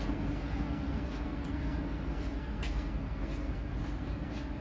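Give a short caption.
Steady low hum of a container ship's machinery.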